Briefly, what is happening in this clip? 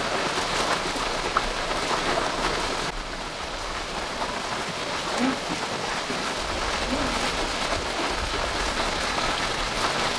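Steady hissing noise like falling rain.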